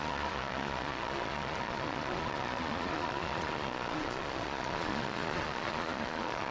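Heavy road-construction machinery running steadily, a continuous engine and working noise at an even level.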